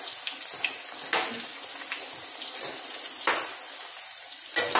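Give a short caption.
Lumps of ground chana dal dough deep-frying in hot oil in a kadai, a steady sizzle. Now and then a metal slotted spoon clicks and scrapes against the pan as the pieces are turned.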